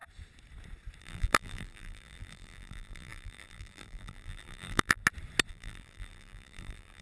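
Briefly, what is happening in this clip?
Mountain bike ridden over a snowy trail: a steady low rumble of the tyres on snow and wind on the microphone.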